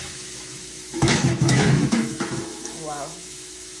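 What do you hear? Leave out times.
Cooking clatter of pots and utensils.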